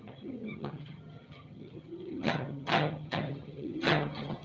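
Pigeons cooing, low gliding calls. From about halfway in, a run of about six short sharp sounds, roughly every half second.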